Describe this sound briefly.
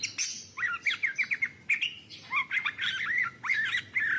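Small Australian pet parrots chattering together: a dense stream of quick, high chirps and warbling calls, broken by short lulls.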